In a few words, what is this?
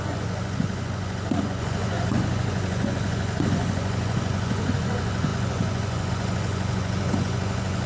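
volleyball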